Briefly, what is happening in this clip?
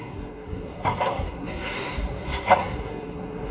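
Sharp metallic clinks from a plate-loaded multi-grip barbell.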